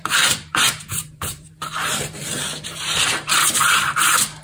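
Bone folder rubbing back and forth over freshly glued decorative paper, burnishing it down onto a book cover board: a run of quick scrubbing strokes, then a longer, steadier stretch of rubbing.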